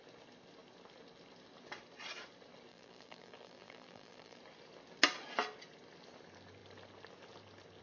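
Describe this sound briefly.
Creamy sauce simmering faintly in a skillet while seared chicken breasts are laid back into it with metal tongs.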